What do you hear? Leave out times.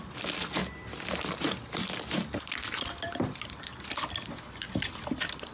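Slime being stretched, squeezed and kneaded by hand, giving a run of sticky crackles, clicks and small pops.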